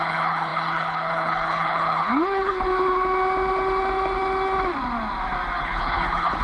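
RC boat's Aquacraft brushless electric motor whining at part throttle. Its pitch steps up sharply a little over one and a half seconds in, holds there for about two and a half seconds, then slides back down, over a rushing of water against the hull.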